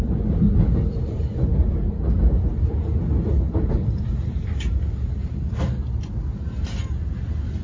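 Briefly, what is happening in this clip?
Steady low rumble of a moving passenger train heard from inside the carriage.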